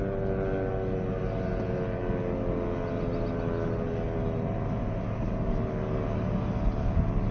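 Sentry 3V8-H electromechanical outdoor warning siren sounding a low tone that slowly falls in pitch as it winds down; this unit is a failing siren that struggled to get up to speed.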